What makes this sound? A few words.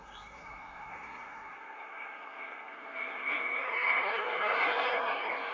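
jet airliner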